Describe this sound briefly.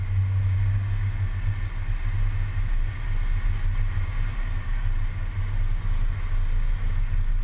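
Steady low rumble of a city bus driving in traffic, picked up by a camera mounted outside on the bus's front, with wind and road noise on the microphone.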